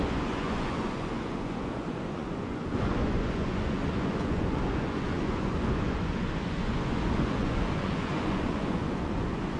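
Ocean surf breaking and washing up a sandy beach, mixed with wind rumbling on the microphone; the sound grows louder about three seconds in.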